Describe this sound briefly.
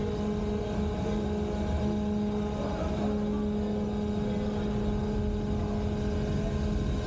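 Steering gear room machinery on a bulk carrier running with a steady drone, with two steady hum tones over a broad mechanical noise.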